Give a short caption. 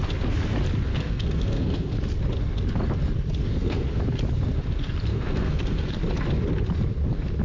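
Wind buffeting the microphone of a camera on a moving mountain bike, over a steady low rumble from the tyres on a dirt forest trail. Short clicks and rattles from the bike come through irregularly.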